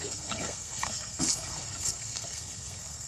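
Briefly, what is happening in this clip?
Water sloshing and splashing as a monkey wades and swims through a pool.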